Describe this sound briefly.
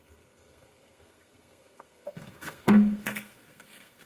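Mostly quiet.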